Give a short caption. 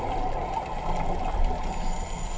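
Underwater scuba breathing through a regulator.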